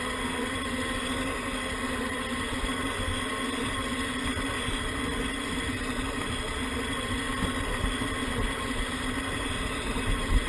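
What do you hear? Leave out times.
Simulated diesel truck engine from an RC truck's sound module, running with a steady drone.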